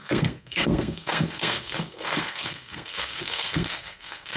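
Plastic wrapping crinkling and tearing as it is picked and peeled off a cardboard box set. It sounds as an irregular run of crackles, with a few louder rips in the first second and a half.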